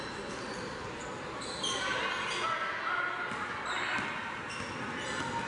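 Basketball bouncing on a hardwood gym floor as players run the court, with sneakers squeaking, busier from about one and a half seconds in, over voices echoing in the gym.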